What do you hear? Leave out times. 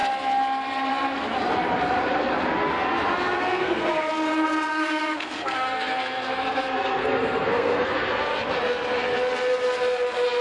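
Vintage Formula 1 race car engines running and revving, their pitch rising and falling in long smooth sweeps, with more than one engine heard at once.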